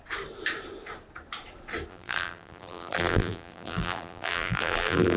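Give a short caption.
Hand metal snips cutting a strip off a painted sheet-metal roofing panel.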